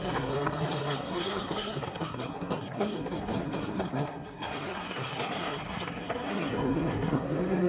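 Horse-drawn carriage rolling along with a steady clatter of wheels and hooves. About six and a half seconds in, the running engine of an early motor car comes in.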